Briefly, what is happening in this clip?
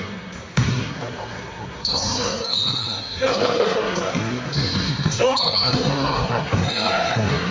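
A basketball bouncing on a wooden gym floor amid players' voices, all echoing in a large hall.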